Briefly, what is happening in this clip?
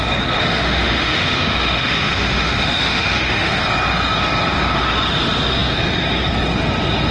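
C-17 Globemaster III's four turbofan engines running on approach with the gear down: a steady jet rush with a few held high whining tones.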